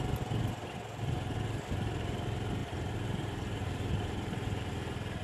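Small motorcycle engine running steadily under light throttle as it climbs a bridge ramp.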